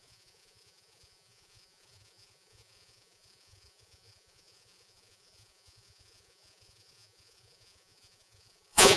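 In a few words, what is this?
rifle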